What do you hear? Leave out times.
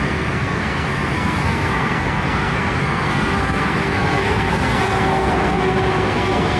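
Road traffic running steadily.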